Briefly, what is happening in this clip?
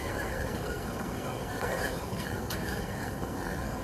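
Tennis ball struck by racket strings on an outdoor hard court.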